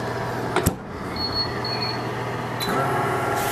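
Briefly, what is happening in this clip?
Chamber vacuum sealer drawer running its vacuum pump with a steady hum while the sealed bag of salmon is handled, with clicks of the lid and plastic.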